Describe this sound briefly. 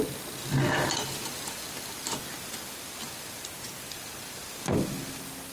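Cast-iron side cover and shift forks of a Warner three-speed transmission being worked into place on the case by hand: a few light metal clicks and a short rattle.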